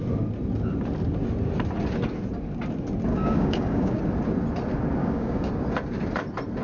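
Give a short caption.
Lisbon tram 28 heard on board while running along its track: a steady low rumble of wheels and motors with frequent clicks and knocks as the wheels cross rail joints and points.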